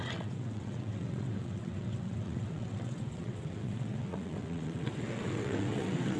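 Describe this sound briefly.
Running water pouring and splashing onto drum-brake shoes as they are scrubbed by hand in a basin.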